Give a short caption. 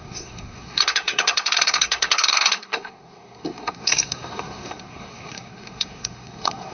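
Hand-crank winch on a steel log arch, its ratchet pawl clicking rapidly in repeated bursts with pauses between as it is cranked to winch up a log held in log tongs.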